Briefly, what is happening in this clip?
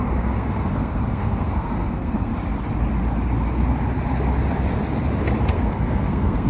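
A car engine idling: a steady low rumble with an even hum underneath.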